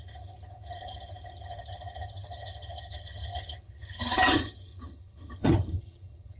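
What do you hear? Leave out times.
Cocktail pouring from a stainless steel shaker through a fine mesh sieve into a coupe glass, a faint thin trickle.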